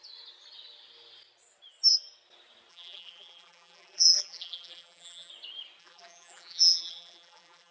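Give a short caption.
Wild birds singing and chirping outdoors.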